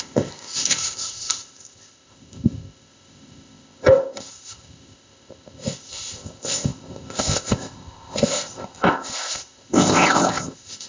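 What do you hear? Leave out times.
Irregular light clicks, taps and short rustles from a squeezed plastic gear-oil bottle and its hose being handled while fluid is fed into a differential.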